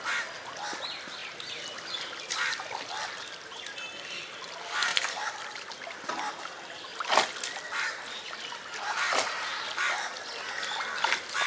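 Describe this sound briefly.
A crowd of tilapia splashing and slurping at the water surface as they feed on floating pellets, a continuous wet churning broken by irregular sharp splashes.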